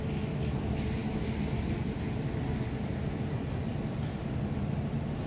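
Large coach's diesel engine idling with a steady low drone.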